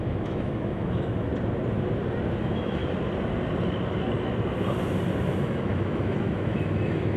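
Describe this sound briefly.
CC206 diesel-electric locomotive running at low speed as it hauls a railway crane train over the yard tracks: a steady engine rumble with wheel and rail noise.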